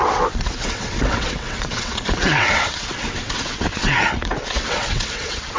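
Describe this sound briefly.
Ibis Ripmo full-suspension mountain bike rattling and clattering as it rides over a rocky trail, with low rumble from the ride.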